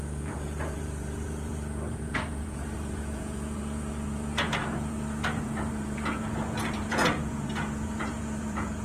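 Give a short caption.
Railway turntable carrying a C12 steam tank locomotive being pushed round by hand: a steady low rumble that slowly grows louder.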